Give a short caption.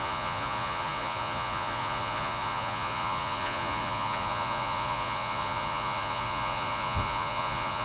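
Steady hiss of hot gas flow from a Finetech Fineplacer Core rework station while it heats a BGA chip to reflow its solder balls, with a faint steady machine hum under it.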